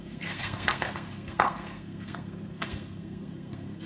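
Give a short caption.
Pages of a hardback picture book being handled and turned: a few soft paper rustles and taps over a quiet room hum.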